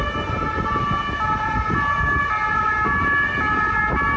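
A two-tone emergency-vehicle siren, switching back and forth between two pitches about every half second, over a low rumble of street noise.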